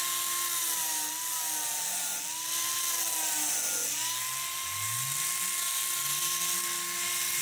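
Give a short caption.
High-speed grinder cutting metal: a steady whine over a hiss of grinding, its pitch dipping now and then as the wheel bites under load.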